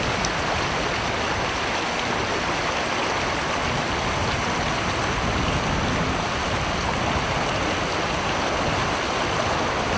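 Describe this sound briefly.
Floodwater rushing past in a steady, even flow, with low gusts of wind on the microphone now and then.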